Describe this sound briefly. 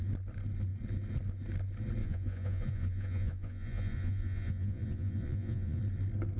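Steady low rumble of wind and road noise from a moving cross bike.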